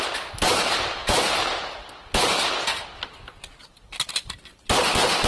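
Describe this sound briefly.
Pistol shots fired in a timed practical-shooting stage run.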